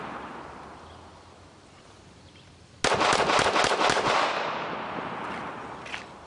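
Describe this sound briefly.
A 9mm Glock 19 pistol with a compensator muzzle device being fired in strings.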